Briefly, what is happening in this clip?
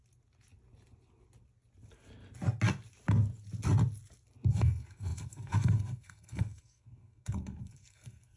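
Gloved hand rubbing and scuffing around the inside of a toilet drain pipe, faint rubs and small clicks.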